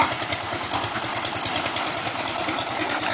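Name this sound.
diesel engine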